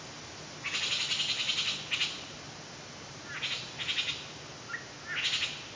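A wild animal's rapid, rattling chatter call: a burst about a second long, then four shorter bursts, with a faint short chirp between them.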